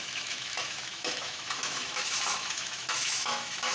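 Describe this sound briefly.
Cut okra sizzling as it goes into hot oil in a nonstick kadhai, with a steady frying hiss. Several clattering knocks come as a steel spoon and plate push and tip the pieces into the pan.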